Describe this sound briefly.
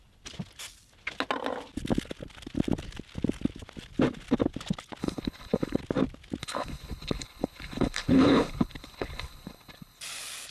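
Cloth rag rubbing and scrubbing inside a metal spindle housing, in irregular strokes with small scrapes and knocks.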